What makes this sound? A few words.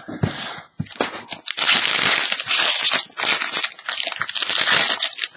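card pack wrapper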